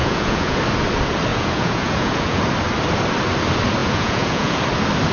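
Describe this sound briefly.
Rushing water of a mountain river, a loud steady hiss-like roar.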